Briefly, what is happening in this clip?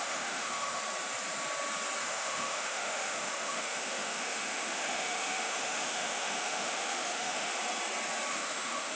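Handheld hair dryer blowing steadily: a constant rushing hiss of air with a thin steady whine from its motor.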